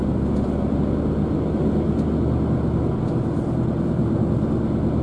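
Car driving along a road, heard from inside the cabin: a steady low rumble of engine and tyres on the asphalt.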